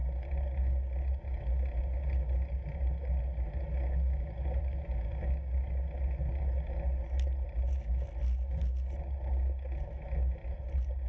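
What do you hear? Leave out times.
Riding noise from a fat bike rolling over packed snow: a steady low rumble of wind and tyre noise on the bike-mounted camera, with scattered small clicks.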